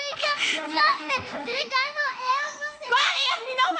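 Excited, high-pitched young girls' voices talking over one another and squealing, with no clear words.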